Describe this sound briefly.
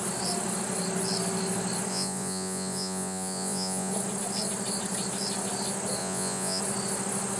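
Chorus of singing insects.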